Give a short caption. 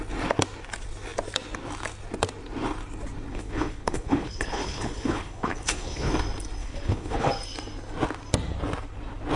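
Refrozen block ice coated in matcha powder being bitten and chewed, a fast, irregular run of sharp crunching cracks.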